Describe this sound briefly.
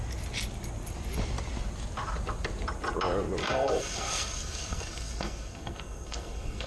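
A ring of keys jangling, with scattered clicks and knocks of door-lock hardware being handled.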